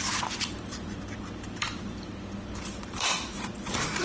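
Paper rustling as a page of a paperback picture book is handled and turned, with a sharp click about three seconds in, the loudest sound, and another faint click a little before it.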